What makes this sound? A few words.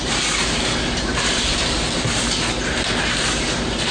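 sponge scrubbing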